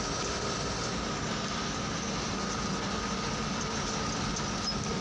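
Steady engine and road noise of a moving vehicle, heard from inside the cab.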